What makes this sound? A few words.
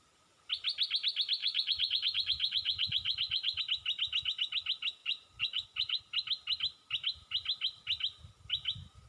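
bulbul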